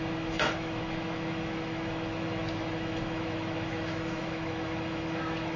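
Steady mechanical hum with one constant tone. A single sharp tap about half a second in, a utensil knocking against the pot.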